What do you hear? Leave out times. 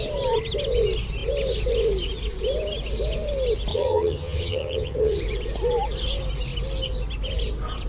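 Ducklings peeping constantly as they feed, in many short, high chirps.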